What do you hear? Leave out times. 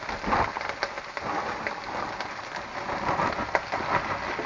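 Frozen mixed vegetables frying in hot oil in a stainless steel skillet, sizzling and crackling with sharp pops.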